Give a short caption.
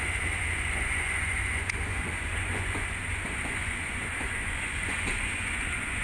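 PESA SA103 diesel railbus departing: its diesel engine runs with a deep low drone as it pulls away.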